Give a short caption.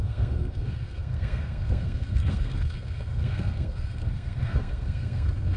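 Wind buffeting the microphone and a low rumble while a cyclocross bike rides over grass.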